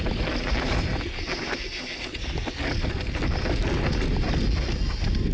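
Wind buffeting a helmet-mounted GoPro's microphone while a Trek Remedy 9 full-suspension mountain bike rolls down sandstone slickrock, with tyre rumble and the bike rattling over bumps. It eases off about one and a half seconds in, then picks up again.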